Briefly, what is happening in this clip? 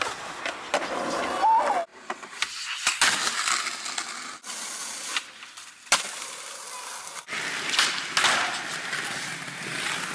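Skateboard wheels rolling on concrete, broken by many sharp clacks of the board popping, hitting and landing on the ground and ledges, with a few brief breaks between them.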